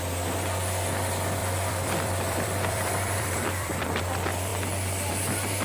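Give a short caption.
Ferry boat's engine running at speed with a steady low drone, over the rush of water and spray along the hull.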